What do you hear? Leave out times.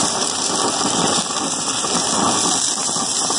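Steaks sizzling on a gas grill, a steady crackling hiss full of small pops.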